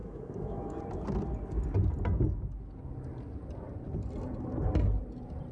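Scattered clicks and knocks of gear being handled in a fishing kayak, over a steady low rumble, with a few louder thumps around the middle and about four and a half seconds in.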